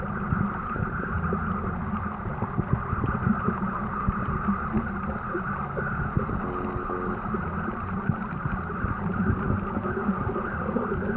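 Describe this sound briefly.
Muffled underwater water noise picked up by a submerged camera: a steady low rumble with a hiss above it, swelling in louder surges now and then.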